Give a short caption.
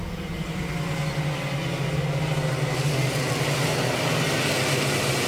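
Racing kart engines of a pack running together.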